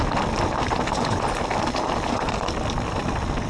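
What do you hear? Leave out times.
Mountain bike riding down a stony dirt singletrack: a steady rush of tyre and trail noise with frequent sharp clicks and rattles from the bike over rough ground.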